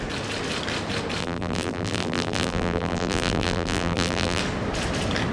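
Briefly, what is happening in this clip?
Many camera shutters clicking rapidly and irregularly, overlapping one another, over a steady low room hum.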